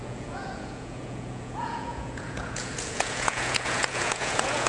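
Spectators applauding, the clapping starting about three seconds in and building, after a couple of brief voices.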